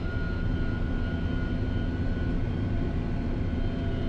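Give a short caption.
Caterpillar Challenger MT865E rubber-tracked tractor's diesel engine running steadily under load while pulling a disc cultivator. A high whine rides over the drone and shifts in pitch.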